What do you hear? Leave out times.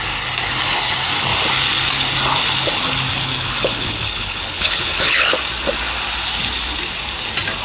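A metal spoon stirs and scrapes through ackee and saltfish frying in a pot over a fire, over a steady sizzle.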